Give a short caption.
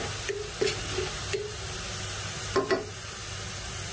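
Sliced onions and cumin seeds frying in hot oil in a pan, with the scrapes and taps of a wooden spatula stirring them.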